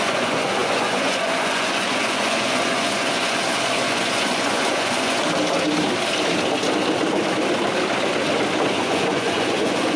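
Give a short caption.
Large crane-fed wood chipper running under load as logs are fed into it and chipped, a loud steady grinding, crackling roar.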